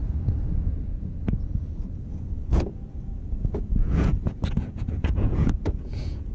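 Steady low wind rumble on the microphone, with scattered sharp knocks and rattles as a fish is unhooked from a landing net inside an aluminum boat.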